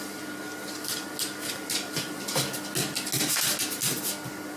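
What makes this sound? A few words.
dog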